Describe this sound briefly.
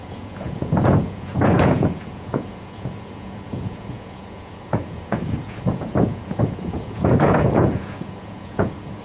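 Irregular thumps and knocks on a mobile home roof.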